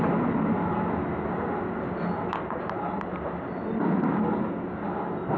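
Electric commuter train running along a station, heard from inside the front car: a steady rumble and hum with several sharp clicks, and a heavier thump a little after three and a half seconds in.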